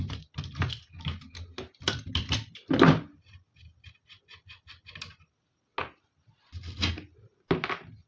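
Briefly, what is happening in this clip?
Metal clicks, knocks and scrapes of pliers and locking pliers working on a rusty AK-47 receiver and its small steel parts.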